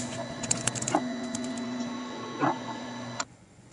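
Steady electrical hum made of several held tones, with a few light clicks and taps in the first second and a half, cutting off suddenly about three and a half seconds in.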